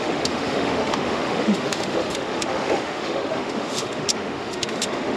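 Steady rush of surf at the shoreline, with scattered light clicks and knocks from ceviche being stirred in a bowl with a makeshift utensil instead of a spoon.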